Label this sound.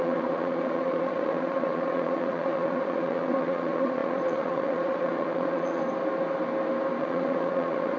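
machine hum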